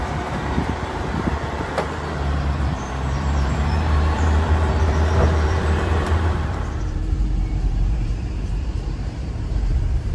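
A 2020 Land Rover Defender's engine running as it slowly climbs a steep wooden ramp, a low rumble that grows louder through the middle. About seven seconds in, the sound changes abruptly to a duller, muffled low drone heard from inside the cabin.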